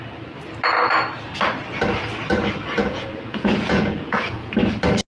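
A spatula knocking and scraping against a metal cooking pan as a thick masala paste is stirred into ghee, in a run of sharp, irregular strokes starting about half a second in.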